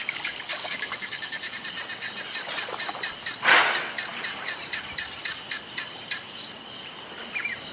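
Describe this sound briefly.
Dusk bush ambience of wild birds calling over a steady high trill.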